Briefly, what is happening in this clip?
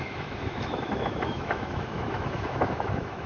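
Wind and sea noise on an open fishing boat, with scattered knocks and rustles as a wet nylon net is hauled in by hand over the side.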